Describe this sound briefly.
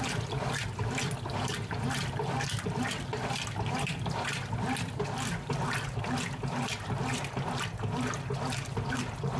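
Whirlpool WLA8444 belt-drive top-load washer agitating a medium load: a steady motor hum, with water swishing and splashing in a quick, regular rhythm at each agitator stroke.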